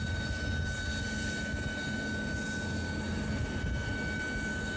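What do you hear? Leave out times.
Aircraft turbine running steadily on the apron: a constant high whine over a low rumble, with wind gusting on the microphone.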